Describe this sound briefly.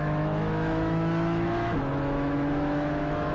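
Porsche GT4 Clubsport MR's flat-six heard from inside the cockpit under hard acceleration.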